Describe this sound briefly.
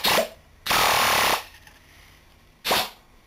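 A small Bristol scroll compressor with its discharge valve plate removed, run as an air motor on compressed air from a blow gun, spinning up very fast in repeated loud hissing bursts.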